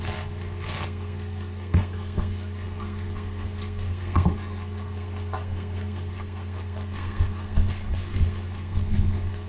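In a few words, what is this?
handling noise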